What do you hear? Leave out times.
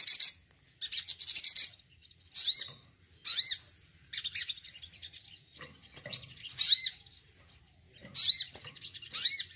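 Male olive-backed sunbird (sogon) singing.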